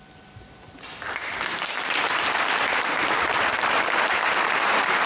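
Audience applause. After about a second and a half of near silence it breaks out and quickly swells to steady clapping.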